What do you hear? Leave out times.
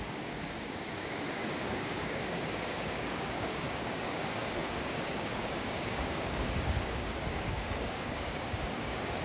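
A shallow, rocky river rushing over stones: a steady hiss of flowing water.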